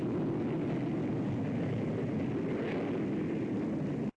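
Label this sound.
jet aircraft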